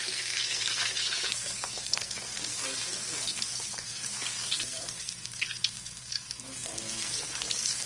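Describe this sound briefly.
Pork jowl deep-frying in hot oil in a wok.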